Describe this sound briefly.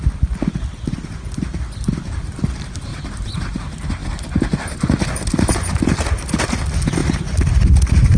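Hoofbeats of a ridden horse cantering on sand arena footing, growing louder and fainter as it circles past.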